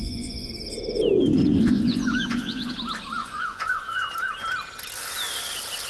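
A deep falling whoosh about a second in gives way to rural outdoor ambience. Birds chirp, one repeating a short rising-and-falling call about three times a second, and a high steady insect hiss comes in near the end.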